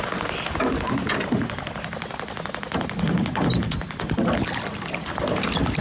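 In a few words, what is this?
loon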